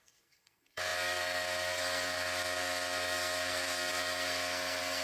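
A San Ace 92 DC cooling fan starts abruptly about a second in, then runs steadily with a whine of several steady tones over an airy hiss.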